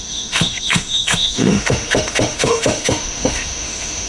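Kitchen knife slicing chili peppers on a cutting board, a few spaced knocks and then a quick run of about four a second, pausing briefly before resuming near the end. Crickets trill steadily in the background.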